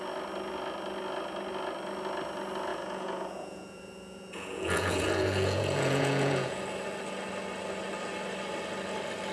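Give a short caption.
Laguna DP:20 drill press running at 3,000 RPM, a 3/16-inch twist bit cutting a pilot hole into an oiled steel block.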